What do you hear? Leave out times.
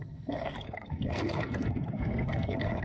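Scuba diver breathing through a regulator underwater.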